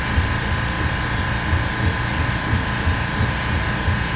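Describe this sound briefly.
Omtech CO2 laser engraver running a raster engraving job with air assist on: a steady machine hum with a constant whine, and rapid low knocks as the head shuttles back and forth.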